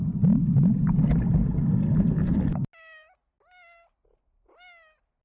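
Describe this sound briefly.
A sequence of animal calls.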